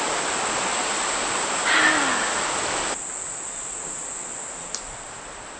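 Steady high-pitched drone of insects, with a rushing noise beneath it that stops abruptly about three seconds in. A short vocal sound comes about two seconds in.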